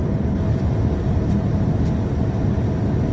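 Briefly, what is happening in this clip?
Steady jet engine and airflow roar of a Boeing 787-9 in its climb after takeoff, heard inside the cabin, with a faint steady hum running through it.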